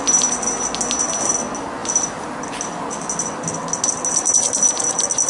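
A small hand-held rattle toy shaken in bursts: quick, bright, high-pitched rattling clicks, busiest near the start and again over the last second or so.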